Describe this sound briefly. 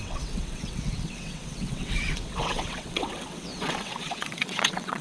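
A hooked blotched snakehead splashing at the water's surface as it is reeled in, with scattered clicks and rustles.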